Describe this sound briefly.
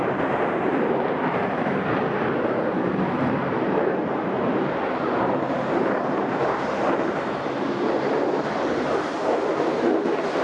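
Lockheed Martin F-35 fighter jet's single Pratt & Whitney F135 turbofan at high power in flight.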